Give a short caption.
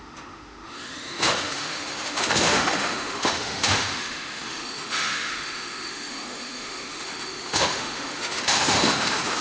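Hydraulic crimped wire mesh weaving machine running: a steady hum broken by irregular loud clanks and stretches of clatter as the steel wires are worked into mesh.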